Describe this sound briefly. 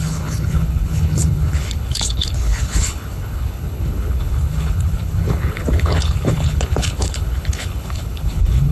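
Irregular crunching of feet on gravelly, sandy ground during a slow walk, over a low steady rumble.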